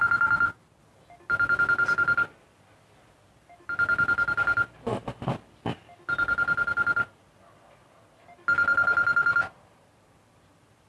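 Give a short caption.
Samsung smartphone alarm ringing.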